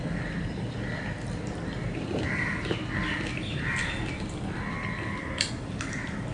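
A crow cawing repeatedly, a series of short calls that are strongest in the middle, with a sharp click about five and a half seconds in.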